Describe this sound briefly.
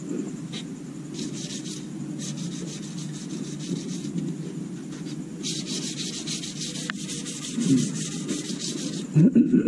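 Sandpaper on a hand sanding pad rubbing back and forth over a hard plastic panel, in stretches of steady strokes.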